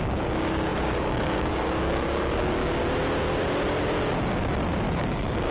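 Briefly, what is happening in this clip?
Go-kart motor heard from the kart itself, loud, its pitch climbing as it accelerates down each straight and dropping back into the corners, several times over.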